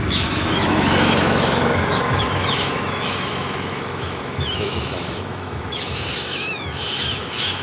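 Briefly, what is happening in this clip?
Parrots squawking over and over in short, harsh, sliding calls, raising alarm at a snake in the tree near their young.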